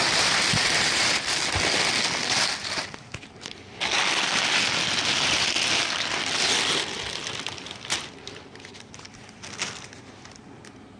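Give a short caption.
Clear plastic packaging bag crinkling loudly as a bath mat is pulled out of it, in two long stretches with a short pause between.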